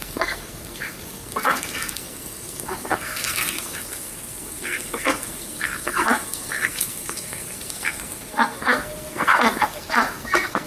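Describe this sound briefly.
Indian Runner ducks quacking in short, irregular calls while feeding.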